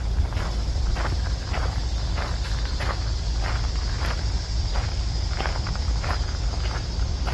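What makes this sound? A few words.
footsteps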